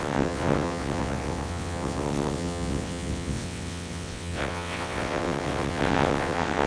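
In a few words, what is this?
thunderstorm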